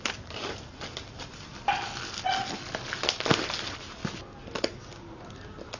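Plastic parcel wrapping crinkling and tearing as it is cut with scissors and pulled off a cardboard box, then a knife slitting the box's packing tape; irregular rustles and sharp clicks, busiest in the middle.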